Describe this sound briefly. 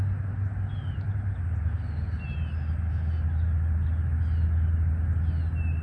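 Birds at dawn.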